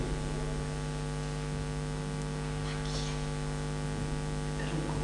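Steady electrical mains hum with a ladder of evenly spaced overtones, a buzz carried on the recording's sound track, with a couple of faint short hisses.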